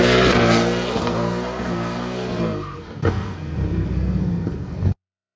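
Porsche Cayman's engine revving hard while spinning its rear tyres in smoky donuts, the pitch swinging up and down. A sharp crack about two and a half seconds in, and the sound cuts off abruptly about four and a half seconds in.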